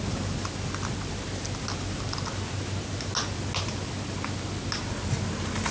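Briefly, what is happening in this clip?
Eclectus parrot nudging and nibbling a soft toy ball with its beak: faint, scattered sharp clicks.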